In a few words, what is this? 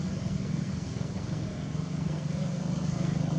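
vehicle engine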